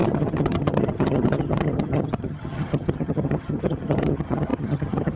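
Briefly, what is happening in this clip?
Wind buffeting the microphone over the steady noise of a vehicle on the move. The noise is loud and gusty, rising and falling throughout.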